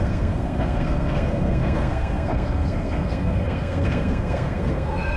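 Diesel train running slowly, a steady low rumble with a few faint clicks from the wagons. Several steady high tones come in near the end.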